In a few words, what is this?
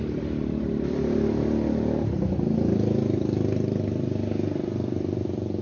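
motorcycle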